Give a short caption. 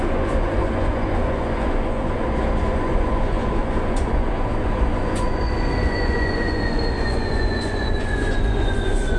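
Interior of a Solaris Urbino 18 electric articulated bus: a steady low hum.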